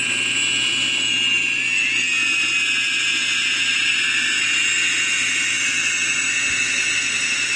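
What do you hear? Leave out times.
Brushless motors of a Hubsan H501S quadcopter running with a steady high-pitched whine.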